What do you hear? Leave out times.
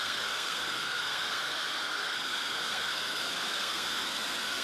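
Steady, loud rush of airflow over a camera mounted on the fuselage of a Nimbus-2 sailplane in gliding flight, a constant hiss with a high, whistling edge.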